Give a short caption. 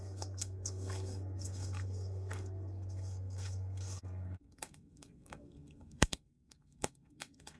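Hands rubbing coarse salt over whole fish in a stainless steel bowl, gritty scratching over a steady low hum.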